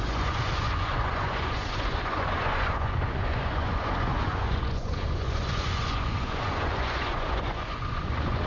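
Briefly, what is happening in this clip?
Wind rushing and buffeting over the microphone of a skier's point-of-view camera, with skis hissing and scraping on groomed snow through the turns of a downhill run. The noise swells and eases, and a steady thin tone sits under it.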